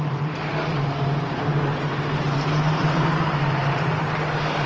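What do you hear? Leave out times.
Engines of a convoy of military trucks driving on a desert dirt track, a steady continuous drone.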